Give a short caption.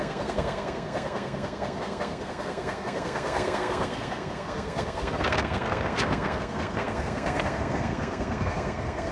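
Wheels of an LHB passenger coach bogie running on the rails at about 90–110 km/h: a loud, continuous rolling rumble broken by scattered sharp clacks.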